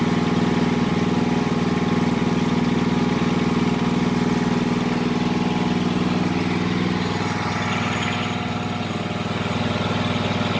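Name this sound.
mower engine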